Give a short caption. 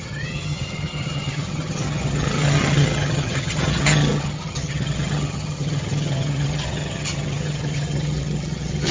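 Angle grinder cutting and grinding the steel bars of a dog-cage frame.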